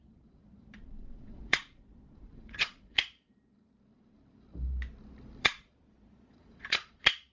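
Airsoft SIG Sauer P320 M18 gas blowback pistol being dry-fired by hand: a series of sharp metallic clicks from the trigger breaking and resetting, spaced unevenly. Near the end the slide is pulled back and let go, giving two quick clicks.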